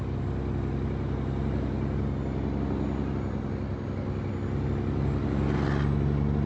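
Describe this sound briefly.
Western Star truck's diesel engine running hard.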